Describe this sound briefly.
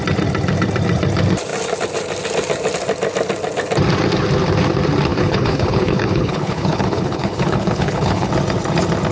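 An electric meat grinder switched on and running, mincing whole fish. The motor starts abruptly and runs under load with a dense grinding sound.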